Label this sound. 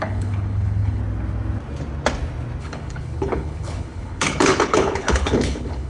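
knocking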